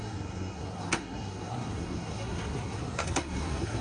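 Busy street background with a steady low traffic rumble, broken by a sharp click about a second in and two quick clicks near the end.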